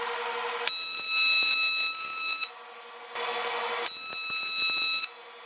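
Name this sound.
TIG welder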